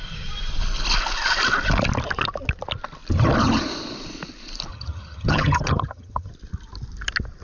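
Sea water splashing and sloshing close against the side of an inflatable boat, in loud surges about two, three and a half and five and a half seconds in, with gurgling and muffled bubbling where the microphone goes underwater.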